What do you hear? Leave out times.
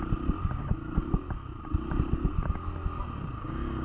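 Husqvarna FE350's single-cylinder four-stroke engine being ridden off-road, its revs rising and falling again and again as the throttle opens and closes, with a few short lulls off the throttle. Frequent sharp knocks and rattles from the bike over rough ground run through it.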